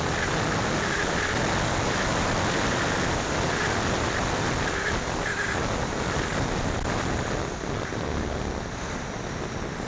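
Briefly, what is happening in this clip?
Air rushing over a key fob camera mounted on a slope-soaring ST Fox glider, a loud, steady wind noise that swells and eases as the plane dives and banks.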